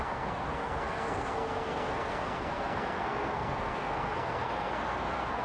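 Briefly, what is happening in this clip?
Class 319 electric multiple unit moving through the station platform with a steady rumble of running noise.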